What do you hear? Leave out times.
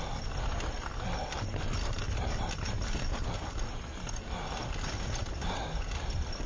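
Wind rushing over an action camera's microphone while a Foes Hydro 2 e-bike rattles and knocks over a rough, rocky dirt trail at downhill race speed.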